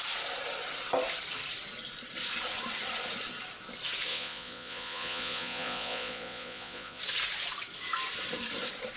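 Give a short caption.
Water spraying steadily over dishes in a sink.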